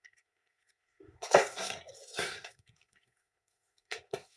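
A Kinder Surprise's yellow plastic toy capsule being handled and prised at with the fingers: one sharp plastic click about one and a half seconds in, followed by about a second of light rustling, then two small clicks near the end.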